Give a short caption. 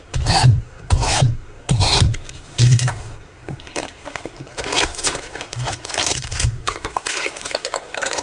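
Hands unwrapping and opening a sealed box of trading cards: cellophane and cardboard handled in irregular bursts of scraping and crinkling.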